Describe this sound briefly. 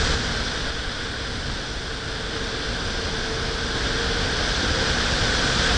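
Steady rushing wind noise on the microphone, with a faint steady hum underneath.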